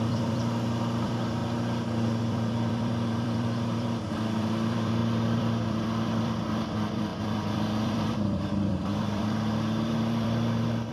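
Heavy truck's diesel engine held at full throttle under heavy load, running steadily with a brief dip about four seconds in and some unevenness near the end: the laden truck is straining to climb out of deep mud.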